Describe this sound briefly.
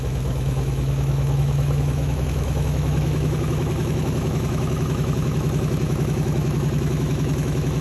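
Spin tub of a Von 10 kg twin tub washing machine spinning a wet duvet.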